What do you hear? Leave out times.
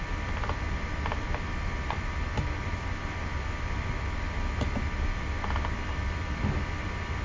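Scattered, irregular computer mouse clicks, a dozen or so, over a steady background hiss with a faint high electrical whine.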